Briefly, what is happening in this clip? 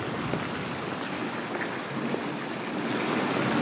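Steady outdoor background noise.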